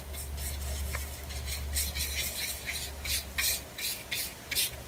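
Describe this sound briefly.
Small soft brush swirling Perfect Pearls pigment powder over stamped cardstock in circles.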